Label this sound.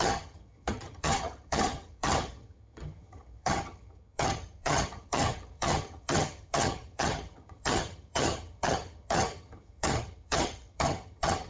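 mallet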